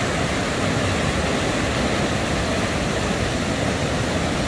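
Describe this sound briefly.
Mountain stream pouring over a small rocky cascade into a pool: a steady, even rush of water.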